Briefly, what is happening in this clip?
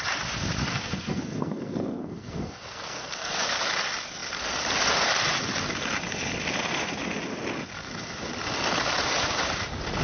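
Wind rushing over the microphone of a camera carried by a skier on a downhill run, mixed with skis scraping and hissing over the snow.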